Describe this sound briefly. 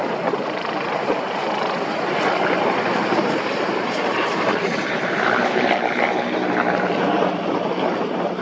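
Firefighting helicopter hovering low, its rotor and turbine engine running loudly and steadily.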